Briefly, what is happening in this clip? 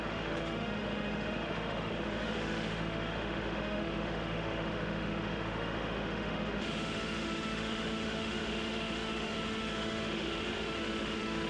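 Kubota L4701 tractor's diesel engine running steadily while it moves a crate of split firewood on pallet forks.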